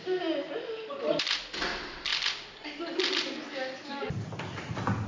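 Children talking and chattering, with a few short clicks in the first half. The background changes abruptly about three and a half seconds in, to a fuller low hum and more voices.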